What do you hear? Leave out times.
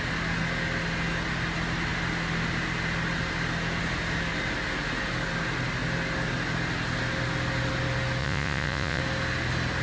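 Steady drone of a Volute sludge screw press and the machinery around it running as it dewaters sludge. A low hum sits under a fainter, higher steady whine, with no breaks.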